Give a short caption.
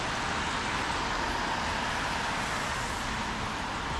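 Steady city street traffic noise.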